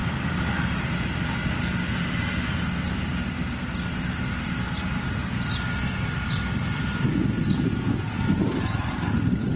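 Diesel engines of heavy road machinery running together (a Komatsu motor grader, a road roller and dump trucks), a continuous low rumble with a thin steady whine above it. The rumble grows louder and rougher in the last two or three seconds.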